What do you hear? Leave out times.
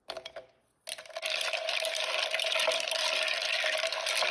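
Handheld milk frother whirring in a glass jar of iced coffee, its whisk rattling against the ice and glass as it whips in the creamer.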